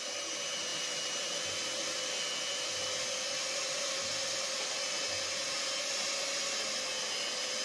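Electric mixer running steadily in a bowl of stiff bagel dough, an even motor whine.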